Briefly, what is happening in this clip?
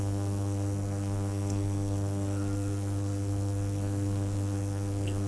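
Steady low hum with a ladder of higher overtones, unwanted background noise that spoils the recording.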